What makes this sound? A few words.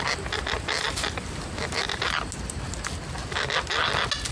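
parrot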